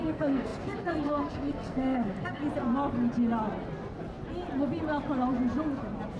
Szreniawa, National Museum of Farming - beer festival
two presenters on stage explain the different colors beer can have and what it means for the flavor and type. plenty of people occupying the lawn, enjoying warm spring sunday and their beer they got at the stalls around the lawn.